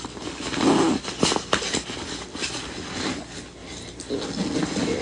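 Rummaging by hand through a fabric baseball equipment bag: irregular rustling and scuffing, with scattered light clicks and knocks as the gear inside is shifted about.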